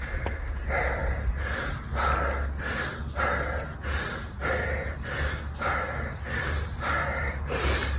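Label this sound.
breathing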